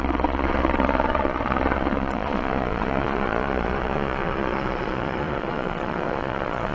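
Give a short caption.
Mil Mi-26 heavy-lift twin-turbine helicopter flying, a continuous drone of rotor and turbine noise.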